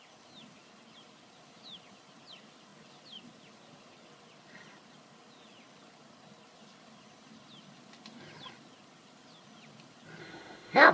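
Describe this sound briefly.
A dog, pestered by a goat, gives two short, loud barks.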